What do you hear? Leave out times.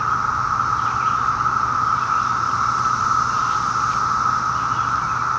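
Chorus of Brood V periodical cicadas: males calling en masse to attract mates, making one steady, unbroken high-pitched drone.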